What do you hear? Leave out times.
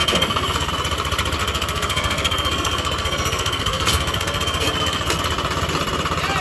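Swaraj 855 FE tractor's three-cylinder diesel engine idling steadily, with a thin steady high whine above the engine note.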